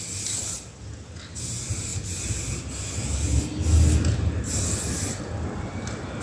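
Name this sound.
spray can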